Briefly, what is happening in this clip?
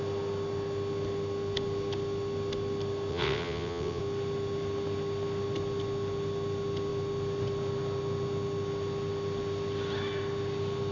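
A steady hum holding one pitch over a lower, rougher hum, unchanging throughout, with a few faint scuffs and taps, likely hands and feet on the steel rack.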